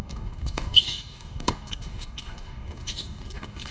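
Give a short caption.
Tennis rally.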